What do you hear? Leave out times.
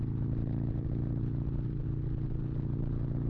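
Harley-Davidson Street Bob's Stage 2 Milwaukee-Eight 114 V-twin running steadily at highway speed, heard from the rider's seat.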